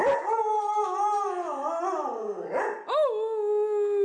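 Dog howling in two long calls. The first wavers and slides down in pitch; the second starts about three seconds in, rises sharply, then holds steady and stops suddenly near the end.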